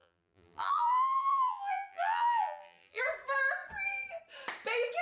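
A woman shrieking in a high voice: a short rising-and-falling squeal, then a longer held shriek, followed by excited, choppy shouted exclamations.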